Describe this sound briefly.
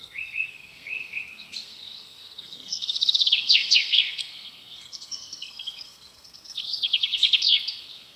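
A songbird singing.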